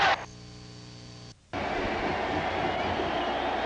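Stadium crowd noise in an old TV broadcast cuts off abruptly, leaving about a second of steady low electrical hum and a short dropout, the sign of an edit in the recording. The crowd noise then comes back, a little quieter, as a steady wash.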